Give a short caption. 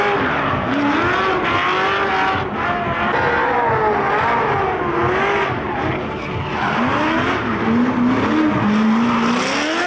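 Formula Drift cars drifting: high-revving engines rise and fall in pitch again and again as the throttle is worked, with tires squealing and skidding.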